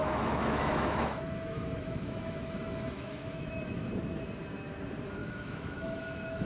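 Blackpool heritage tram, built as a steam-locomotive replica, running along the track: a steady electric whine over the rumble of the running gear. The loud rumbling drops sharply about a second in, leaving quieter running with the whine coming and going.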